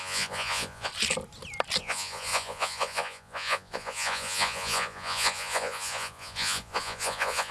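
A metal spoon stirring a thick gram-flour and spice batter in a stainless-steel bowl: quick, irregular clinks of the spoon against the bowl, over a steady scraping.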